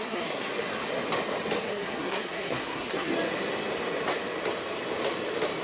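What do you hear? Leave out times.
Passenger train of blue coaches running past, a steady rumble with the wheels clicking over the rail joints in an irregular clatter.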